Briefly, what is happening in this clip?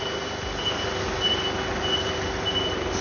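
Nissan 2-ton forklift manoeuvring in reverse.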